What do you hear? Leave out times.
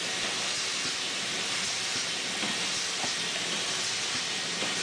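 Semi-automatic tray sleeving machine running with a steady hiss.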